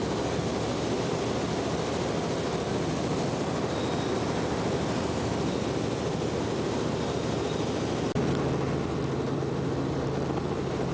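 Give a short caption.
Robinson R44 Clipper II helicopter in cruise flight, heard from inside the cabin: a loud, steady drone of rotor and six-cylinder Lycoming piston engine noise.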